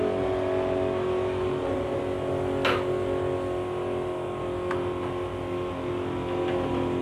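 Steady drone of running machinery with several held pitches, heard while disinfectant is sprayed through a hose-fed wand. A single sharp click about two and a half seconds in.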